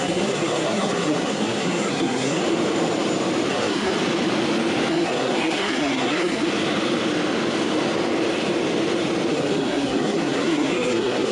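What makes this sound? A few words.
jet engine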